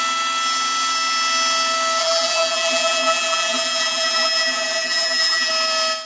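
Motor-driven chamfering tool, which cuts with the side of an end mill, running at a steady whine with a light hiss while the rivet-hole edges of a metal plate are chamfered against it. The motor cuts off just before the end.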